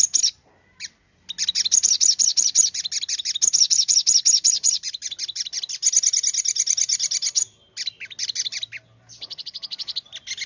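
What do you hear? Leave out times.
Sogon sunbird calling.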